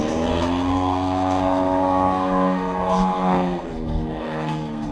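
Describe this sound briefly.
A radio-controlled model airplane's engine and propeller running in flight.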